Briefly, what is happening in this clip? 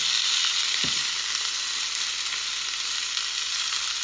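Chopped red onion and garlic frying in oil in a stainless steel pan, sizzling, with a metal spoon clinking and scraping against the pan as it stirs.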